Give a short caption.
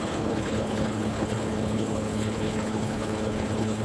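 Pilatus Porter's engine and propeller heard from inside the cockpit, running steadily through landing and rollout.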